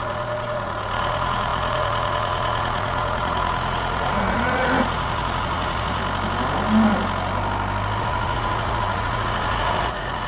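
Diesel tractor engine running steadily. Two short pitched calls sound over it, one about four seconds in and a louder, briefer one a couple of seconds later.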